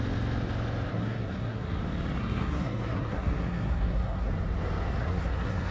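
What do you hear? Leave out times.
Harley-Davidson motorcycle's V-twin engine running on the road.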